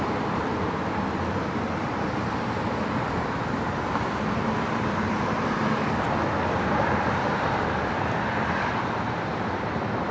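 Steady traffic noise of motor vehicles running on a freeway, even throughout with no distinct events.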